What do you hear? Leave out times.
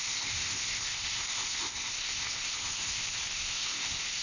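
Masala-coated mullet pieces shallow-frying in oil over a low flame: a steady, faint sizzle.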